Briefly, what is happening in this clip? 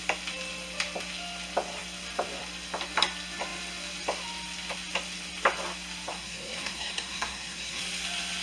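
Chopped onion and green bell pepper sizzling in butter in a nonstick skillet, with a wooden spatula tapping and scraping against the pan as the vegetables are pushed in and stirred.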